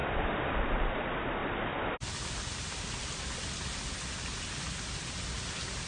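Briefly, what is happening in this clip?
Heavy storm rain, a steady hiss.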